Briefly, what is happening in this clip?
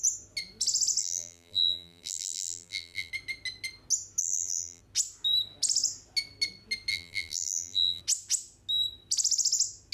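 Kolibri ninja (Van Hasselt's sunbird) singing continuously.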